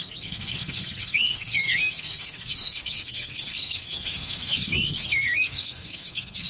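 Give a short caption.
Bird-lure recording of many small birds calling at once: a dense, busy chorus of chirps and twitters.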